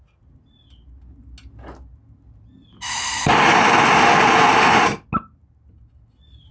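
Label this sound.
spray nozzle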